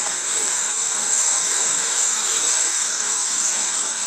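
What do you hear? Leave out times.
Porsche 911 Carrera 4S's twin-turbo flat-six accelerating, heard from the cabin.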